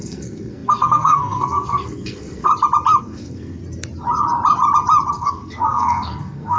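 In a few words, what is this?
zebra dove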